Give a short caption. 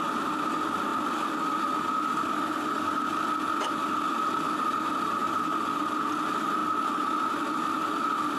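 Four propane burners of a homemade gas forge burning steadily.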